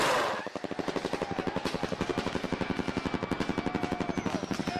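Firework strobe rocket: the loud launch rush cuts off within the first second, then the strobe star goes off in a long, rapid, even rattle of pops.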